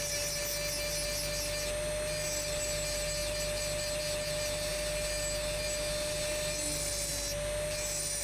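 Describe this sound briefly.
Handheld rotary engraving tool running at a steady whine while its large diamond burr grinds into wet crystal glass.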